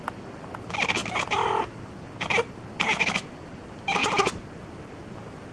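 A domestic cat's sounds in four short bursts, the first and longest about a second in, the last near the middle.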